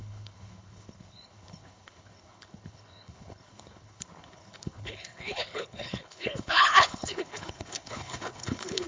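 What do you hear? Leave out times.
Hoofbeats of a ridden American Quarter Horse mare moving at speed over the soft dirt of a riding arena, with voices calling out now and then.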